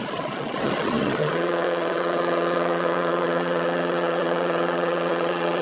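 Dump truck's diesel engine revving up about a second in, then holding a steady higher speed while its body is tipped to unload asphalt.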